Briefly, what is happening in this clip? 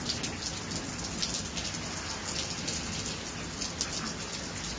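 Steady rain falling, with a dense stream of sharp ticks from close drops striking surfaces.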